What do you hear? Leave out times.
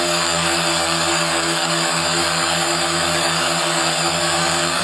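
Quadcopter's electric motors and propellers running steadily in flight, heard up close from the onboard camera: a loud drone of several steady tones that drift slightly in pitch.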